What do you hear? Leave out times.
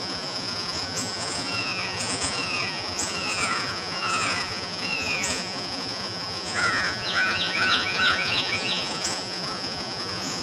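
Red-shouldered hawk calling.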